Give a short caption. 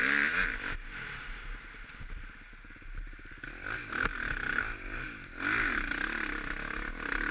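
2020 KTM 350 XC-F four-stroke single-cylinder dirt bike engine under hard riding, its pitch rising and falling again and again as the throttle is opened and shut off. Clattering and scraping run underneath.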